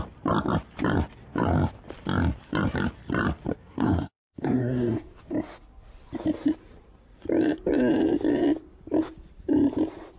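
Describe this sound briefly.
Pig calls.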